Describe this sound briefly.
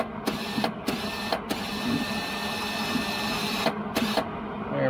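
MIG welder's wire-feed motor running, a steady hum.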